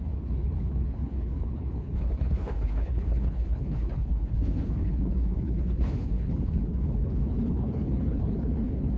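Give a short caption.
Jet airliner cabin noise during the takeoff roll.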